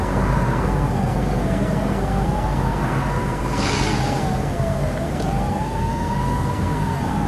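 A faint siren wailing, its pitch rising and falling smoothly about once every three seconds, over a low steady hum. A brief rush of noise about four seconds in.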